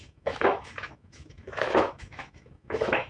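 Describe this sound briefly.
Large wallpaper sample pages being turned and smoothed by hand in a sample book.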